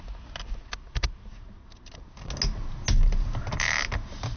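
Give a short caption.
Ratchet turning a T30 Torx bit to loosen the bolt that holds the steering-wheel airbag pad.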